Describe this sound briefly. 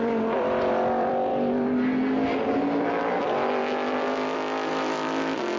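Toyota Supra GT300 race car's 3.4-litre V8 under hard acceleration. The engine note climbs in pitch through each gear and drops sharply at every shift, several times over.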